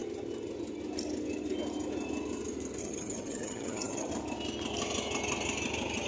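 Volkswagen Combi engine idling steadily, growing louder with more hiss near the end.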